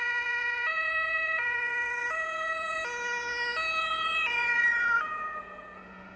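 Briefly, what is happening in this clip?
German fire-engine two-tone sirens (Martinshorn) from several fire-brigade vehicles, overlapping, alternating high and low notes.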